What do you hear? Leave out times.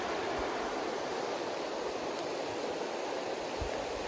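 Shallow, rocky river rushing over stones: a steady, even rush of water.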